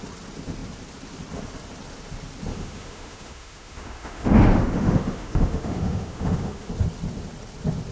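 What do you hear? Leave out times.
Thunderstorm: steady rain under continuous low rumbling thunder.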